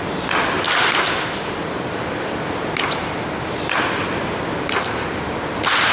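Baseball bat swung in soft-toss batting practice: whooshes of the swings and sharp cracks of the bat striking the ball, about every two seconds.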